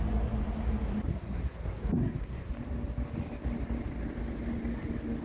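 Steady low hum of an idling vehicle engine, with one sharp thump about one and a half seconds in.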